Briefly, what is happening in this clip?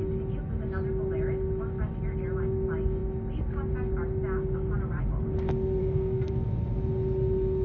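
Cabin noise of an Airbus A321neo taxiing after landing: a steady low rumble of the idling engines.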